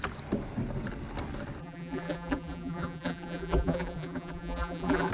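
Black corrugated plastic drain pipe being handled and pushed onto a PVC elbow: scattered light clicks and rattles of plastic over a steady low rumble of wind on the microphone.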